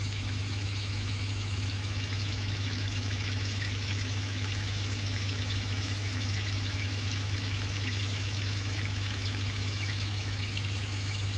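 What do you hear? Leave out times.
Marinated chicken pieces frying in bubbling oil in a cast-iron skillet: a steady, even sizzle and crackle, over a constant low hum.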